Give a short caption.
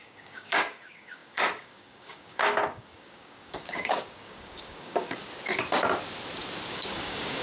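Claw hammer striking steel nails in pine pallet boards, driving the short nails back out.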